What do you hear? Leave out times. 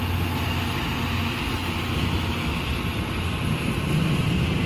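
A commuter rail diesel locomotive running with a steady low drone as it pulls its coaches slowly over the crossing, with a faint high whine that climbs slowly in pitch.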